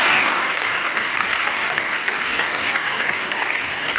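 Crowd applause with scattered individual claps, slowly dying down.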